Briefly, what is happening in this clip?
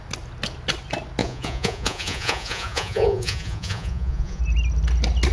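Children's rubber rain boots stomping and splashing in a shallow puddle on wet pavement.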